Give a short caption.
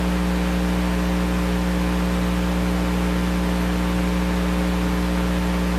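Steady low electrical hum over faint hiss, unchanging throughout.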